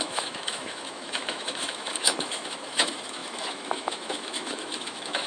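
Havanese puppies' paws and claws on a wooden deck: soft, scattered light clicks and taps.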